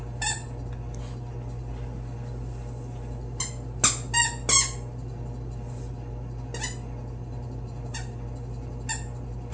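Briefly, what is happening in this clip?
Squeaky dog toy squeezed by a puppy's chewing: short, high squeaks in clusters of two or three, about a dozen in all.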